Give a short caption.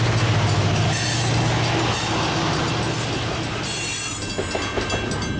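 Crossing signal bells ring steadily while an approaching diesel locomotive sounds its multi-note air horn.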